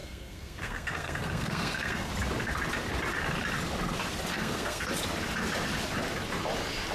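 Busy background ambience of a hospital waiting area, with many small irregular clicks and knocks over a steady bed of noise, starting about half a second in after a quiet moment of room tone.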